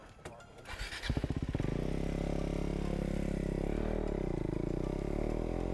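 A motorcycle engine comes in strongly about a second in and runs steadily as the bike rides off. Its pitch dips and rises once near the middle.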